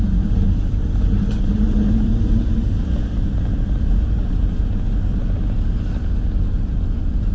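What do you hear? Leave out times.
Steady low rumble of engine and tyre noise inside a moving car's cabin.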